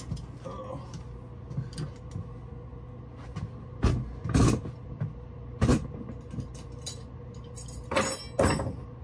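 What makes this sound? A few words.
tools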